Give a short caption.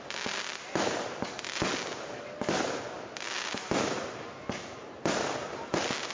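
Fireworks going off in a rapid barrage.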